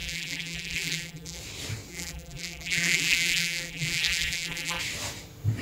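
Hissing noise in three bursts of about a second each, high-pitched and without tone, with fainter flickers between them.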